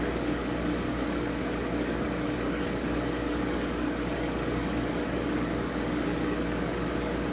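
Steady machinery hum with a fan-like hiss and two steady tones, typical of running cooling fans and electrics.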